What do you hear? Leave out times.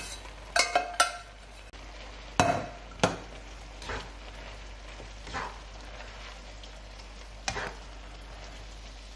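Creamy mushroom sauce sizzling and bubbling in a frying pan.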